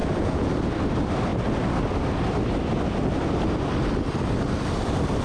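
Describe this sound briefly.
Steady road and wind noise from a car travelling at speed: an even, low rumble that does not change.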